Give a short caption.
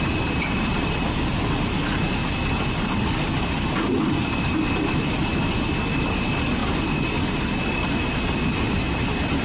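AGM separator enveloping machine for small battery plates running steadily on a factory floor.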